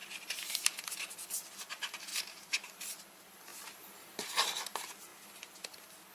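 Hands handling cardboard and paper packaging: light rustles, taps and scrapes of a small cardboard box and a paper card, with a louder rustle a little under four and a half seconds in.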